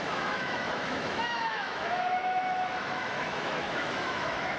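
Steady, echoing din of an indoor swimming pool hall: swimmers splashing through their strokes and spectators' voices, with a held shout about two seconds in.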